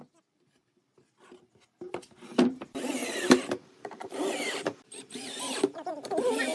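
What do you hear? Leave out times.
Cordless drill/driver running in a series of short bursts, about a dozen, driving wood screws into pine boards.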